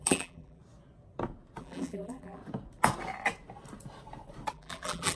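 Metal clinks and knocks of a bare tin can and cutlery being handled on a table, about half a dozen sharp strikes scattered through.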